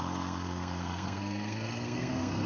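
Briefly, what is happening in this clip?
Bajaj Pulsar 220F's single-cylinder engine running under way.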